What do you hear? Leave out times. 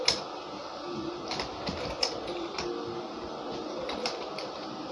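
Metal clicking and rattling of a broken door handle's latch mechanism as it is worked by hand with a small tool, in irregular bursts with several louder scraping rattles spread through.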